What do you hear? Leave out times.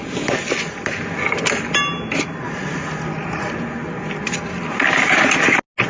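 Lump hammer striking a bolster chisel on a concrete block to cut it in two.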